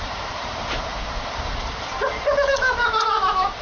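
A low rumble, then about two seconds in a person's long high-pitched vocal call that falls slightly in pitch and lasts a second and a half, amid laughter and jeering.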